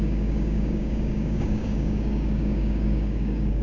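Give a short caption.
MAZ 203 city bus under way, heard from inside: the engine runs with its pitch shifting as the bus pulls along.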